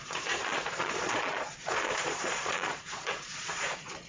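Rustling and crinkling of a paper envelope and thin plastic gel sheets being handled, as the gels are drawn out of the envelope, in a string of short irregular scrapes.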